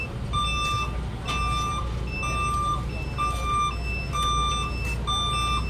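Wing van truck backing up, its reversing alarm beeping in an alternating low-high two-tone pattern about once a second over the steady low rumble of its engine.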